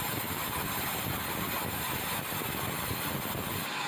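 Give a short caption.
Sawmill band saw cutting a bengkirai beam, a steady machine noise with a dense rattle underneath.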